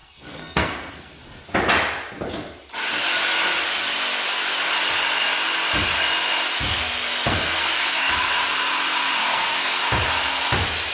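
Cordless drill running steadily for about eight seconds from about two and a half seconds in. Mallet blows on a pneumatic hardwood flooring nailer knock several times before it and thump a few times under it.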